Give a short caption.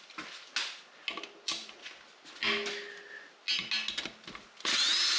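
A few clicks and knocks as a long drill extension is set into a split-rim wheel's assembly bolt.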